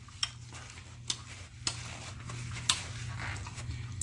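A few faint, scattered clicks and light taps, about four or five over the few seconds, over a low steady hum.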